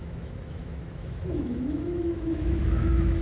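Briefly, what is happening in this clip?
Level crossing barrier mechanism raising the booms.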